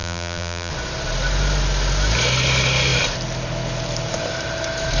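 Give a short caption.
Jeep Cherokee XJ's 4.0 L straight-six engine running at low revs while rock crawling, with several blips of throttle that rise and fall in pitch. Now and then there are sharp knocks.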